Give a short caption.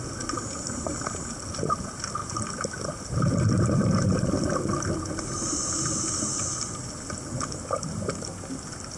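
A scuba diver breathing through a regulator underwater: a short high hiss on each inhalation.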